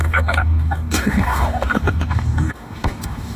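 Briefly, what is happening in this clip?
A basketball bounced on asphalt.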